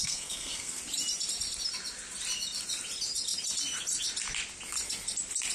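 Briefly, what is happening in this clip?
European goldfinches chirping and twittering: many short, high calls scattered throughout.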